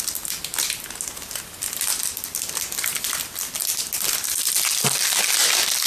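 Plastic shrink-wrap crinkling and crackling as it is picked and torn off a deck of game cards. The crackling gets denser and louder about four and a half seconds in.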